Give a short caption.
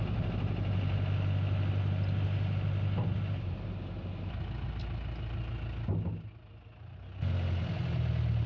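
Vehicle engine and road noise heard from inside the cabin while driving: a steady low drone.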